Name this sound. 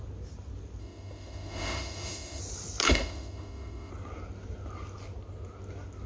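fishing reel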